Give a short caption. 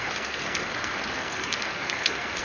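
Steady rain falling, with many separate close drops ticking at irregular moments over the constant hiss.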